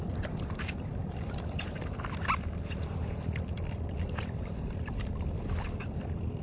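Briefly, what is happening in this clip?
Choppy sea water slapping and splashing right at the microphone as a small boat rocks on the waves, over a steady low rumble. Sharp splashes break through now and then.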